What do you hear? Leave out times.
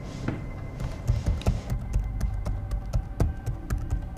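Typing on a laptop keyboard: a few scattered keystrokes.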